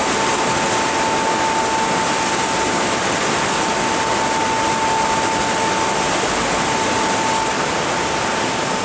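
Steady rushing noise of wind and the carrier's churning wake at the open stern deck of a US aircraft carrier in a high-speed turn, with a constant high-pitched hum running through it. The rush drops a little about seven and a half seconds in.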